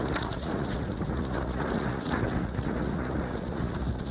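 Hoofbeats of cantering horses, with wind buffeting a helmet-mounted camera microphone.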